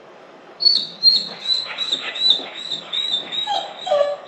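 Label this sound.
dog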